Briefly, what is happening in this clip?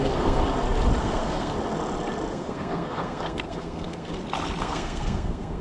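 Wind buffeting the microphone, with rain and tyres hissing on a wet road, while riding an Ariel Rider Grizzly e-bike through a downpour.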